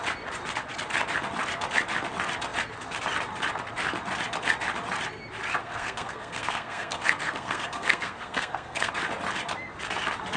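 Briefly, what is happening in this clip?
Cat's Meow battery-powered cat toy running: its wand sweeps around under the nylon cover with a continuous scratchy rustle full of quick clicks.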